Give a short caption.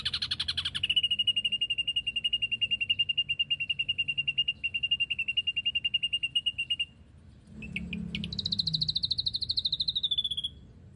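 Ashy drongo singing loudly.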